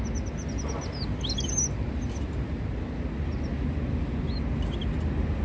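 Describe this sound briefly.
Caged canaries chirping in short, high calls scattered through.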